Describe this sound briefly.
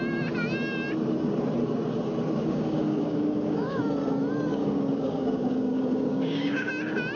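Electric motor of a Razor ride-on vehicle whining, its pitch rising as it speeds up from a start.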